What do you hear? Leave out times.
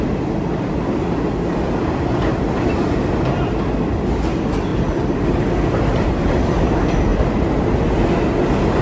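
Subway train pulling out of a station platform, its cars running past on the rails with a steady rumble.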